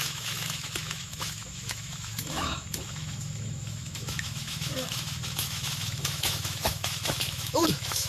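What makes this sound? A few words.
leaves rustling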